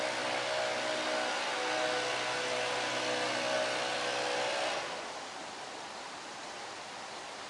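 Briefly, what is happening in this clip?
A motor running steadily with a low hum under a rushing noise.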